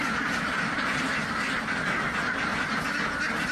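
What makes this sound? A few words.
duck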